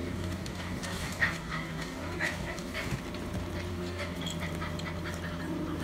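Young puppies stirring on blankets, with a few faint short squeaks, and a dog panting, over a steady low hum.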